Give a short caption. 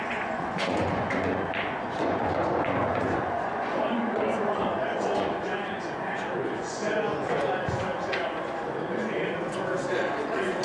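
Break shot in 8-ball on a 7-foot Valley bar table.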